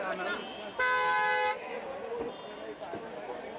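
A car horn sounds once, a short steady blast of under a second about a second in, over people talking and calling out close by.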